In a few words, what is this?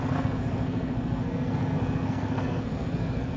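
diesel engine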